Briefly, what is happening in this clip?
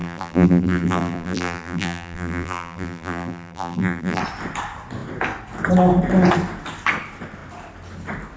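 A table tennis ball clicking off the table and the players' bats in rallies, a string of short, sharp clicks.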